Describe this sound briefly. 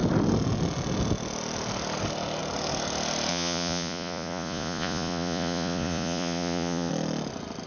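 Radio-controlled P-47 model's four-stroke engine and propeller.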